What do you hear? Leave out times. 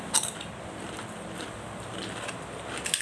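A person eating with the fingers close to a clip-on microphone: quiet chewing and handling of food.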